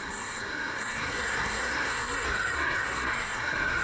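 Motorcycle engine running low while stopped, then pulling away, its note rising and growing louder over the second half.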